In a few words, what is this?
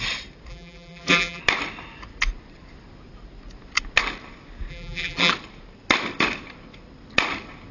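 rifle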